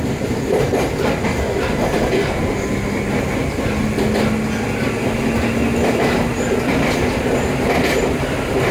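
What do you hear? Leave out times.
Electric commuter train running on the Joshin Line, heard from inside the car.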